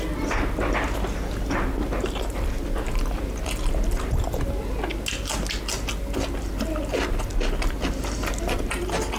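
Close-up chewing and biting of curried meat and rice eaten by hand, with many short mouth clicks. A quick run of louder clicks comes about four and a half to five and a half seconds in.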